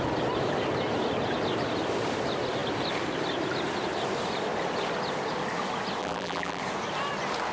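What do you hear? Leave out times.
Rural outdoor ambience: a steady soft rushing noise that fades slightly, with small birds chirping faintly throughout.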